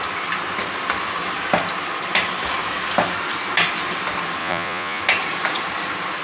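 Wooden spatula stirring chicken and yogurt in a non-stick pan, knocking against the pan several times at irregular intervals from about a second in, over a steady low sizzle.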